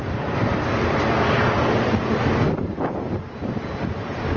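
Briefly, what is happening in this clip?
Wind buffeting the microphone in gusts, with sharp brief dropouts a few times, over a faint steady mechanical hum.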